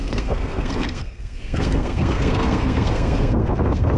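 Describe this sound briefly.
Mountain bike descending a dirt bike-park trail at speed: wind rushing over the camera microphone with tyre rumble, and repeated knocks and clatters from the bike over bumps.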